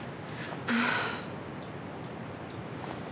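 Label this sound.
sigh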